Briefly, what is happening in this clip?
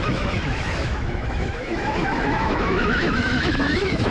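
Electric motocross bike running hard, its motor whine rising and falling in pitch with the throttle, over a steady rush of wind on the microphone.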